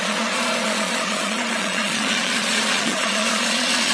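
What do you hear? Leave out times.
Small petrol engine of a single-wheel power weeder running steadily under load as it tills the soil between crop rows.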